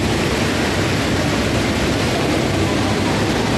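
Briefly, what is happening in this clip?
Steady, even background hiss of a large mall atrium's ambience.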